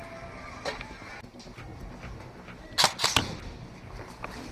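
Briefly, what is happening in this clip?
Low rumbling movement and handling noise on a helmet-mounted action camera as the player moves.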